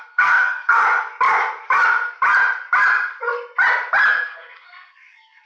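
A dog barking over and over, about two barks a second, with the barking stopping a little after three and a half seconds in.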